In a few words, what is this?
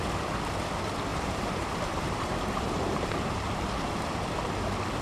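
waterfall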